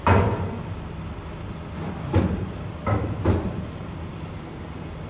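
Four sudden knocks over a steady background noise: the loudest comes just after the start, and three quieter ones follow close together in the middle.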